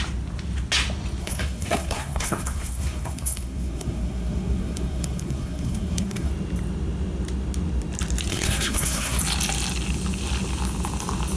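A few handling clicks and knocks, then, from about eight and a half seconds in, fizzy soda poured from a 2-litre plastic bottle over ice into a plastic cup, a hiss that settles into fainter fizzing as the cup fills. A low steady hum runs underneath.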